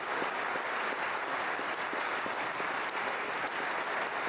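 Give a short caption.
An audience applauding: dense, steady clapping from many hands.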